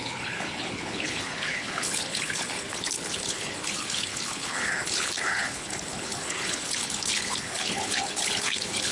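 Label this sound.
pouring water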